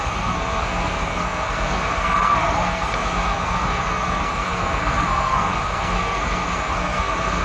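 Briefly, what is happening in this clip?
Steady background hum and hiss of a quiet room, with faint steady tones.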